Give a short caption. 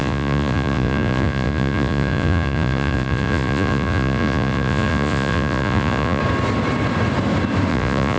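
Cars of a double-stack container freight train rolling steadily past, their wheels running continuously on the rails.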